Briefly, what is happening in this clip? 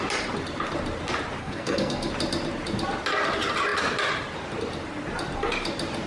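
Allen key turning and seating in the clamp bolts of a water filter module as they are tightened: irregular light metallic clicks and ticks.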